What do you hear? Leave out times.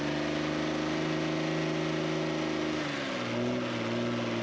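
Vintage tractor engine working hard while dragging a weight transfer sledge in a tractor pull.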